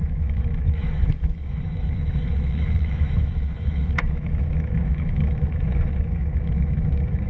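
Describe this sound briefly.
Wind buffeting the microphone of a camera moving at cycling speed: a loud, steady, low rumble with no let-up.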